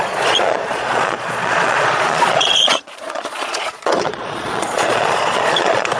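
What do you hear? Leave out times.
Skateboard wheels rolling on rough asphalt in several stretches that cut off abruptly, with sharp clacks of the tail popping and the board landing.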